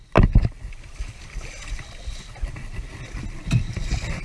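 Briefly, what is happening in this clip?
Sharp knocks of fishing gear against a plastic fishing kayak.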